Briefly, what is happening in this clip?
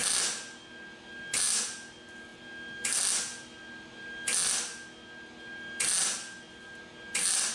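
MIG welder laying short tack welds along the edge of a 1974 MGB's steel door skin.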